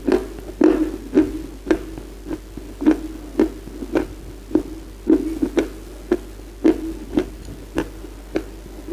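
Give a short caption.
Close-up chewing of edible clay, a wet crunch.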